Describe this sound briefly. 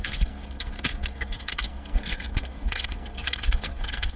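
Plastic keycaps being pried off a Keytronic foam-and-foil keyboard one after another: a long run of irregular clicks and clacks over a low steady hum.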